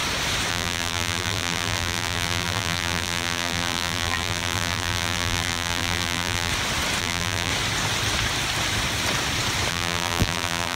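Light rain falling, a faint, even hiss with a few scattered small ticks and one sharper tick near the end.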